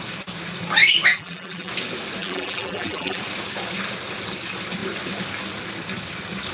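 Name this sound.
parrot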